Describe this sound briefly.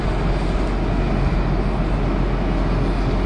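Steady outdoor background rumble and hiss at a ship terminal quay, with a few faint clicks.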